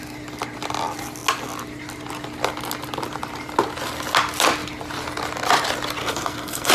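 Thin plastic packaging bag crinkling as it is handled and pulled open by hand, with scattered sharp crackles that grow louder and more frequent in the second half.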